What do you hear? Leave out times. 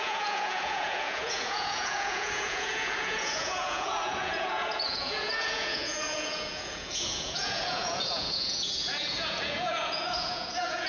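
Basketball being dribbled on a wooden court in a large, echoing sports hall, with players and spectators calling out throughout.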